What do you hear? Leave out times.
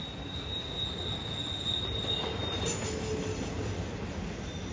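Empty racked flatcars of a rail train rolling past on a curve. The wheels keep up a steady rumble on the track, and high, steady wheel-flange squeals come and go.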